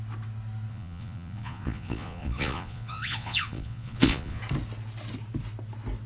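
A goldendoodle chewing and shaking a plush squeaky dog toy: the squeaker squeals in a few quick rising and falling squeaks about two to three seconds in, among irregular knocks and chomps of the toy and paws on the floor. A steady low hum runs underneath.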